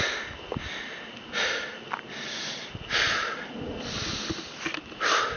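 A man breathing hard from the exertion of a steep uphill climb, with about five heavy, rushing breaths roughly a second or so apart.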